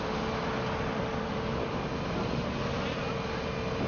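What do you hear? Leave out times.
Fire engine's engine and pump running steadily, with water spraying from the hoses.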